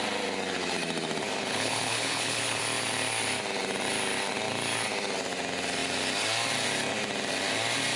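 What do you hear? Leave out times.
Two-stroke carving chainsaw running and cutting into wood, its engine revving up and down again and again as the chain bites and eases off.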